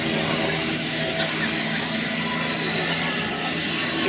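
A steady engine hum, with people talking in the background.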